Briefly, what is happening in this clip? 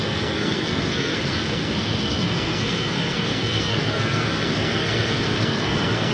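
Steady rumble of distant road traffic.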